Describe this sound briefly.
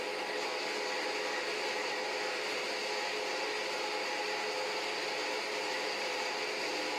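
Beeswax foundation sheet machine running steadily: an unbroken motor whine with several constant tones over a hiss.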